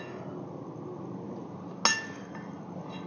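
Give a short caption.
Metal spoon clinking against a ceramic bowl during eating: about eight scattered clinks.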